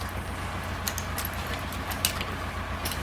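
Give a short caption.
Scattered light clicks and clinks of a draft horse's bridle hardware and chain being handled as the bridle is fitted, over a steady low hum.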